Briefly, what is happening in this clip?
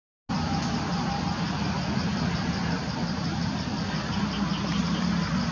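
Steady outdoor ambience: a low engine-like drone under insects chirping in a fast, even pulse.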